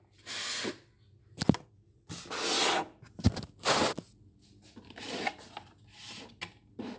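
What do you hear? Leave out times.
Food-prep handling at a counter: a run of short rustles, clicks and scrapes from a plastic strawberry container and a small paring knife as strawberries are hulled.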